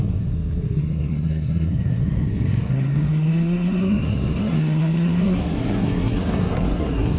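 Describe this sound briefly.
Motorcycle engine running while riding, its pitch climbing and dropping several times as it speeds up and shifts, with wind noise on the microphone.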